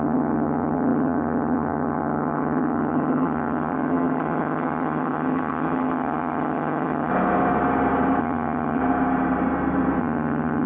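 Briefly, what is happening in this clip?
Large gongs played continuously with soft felt mallets: a loud, sustained wash of many overlapping ringing tones with no gaps between strokes.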